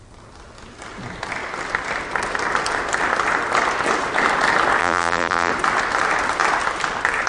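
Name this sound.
applause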